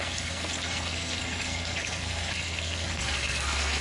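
Water trickling and churning steadily in an aquaponics radial flow settling tank, with a low steady hum underneath.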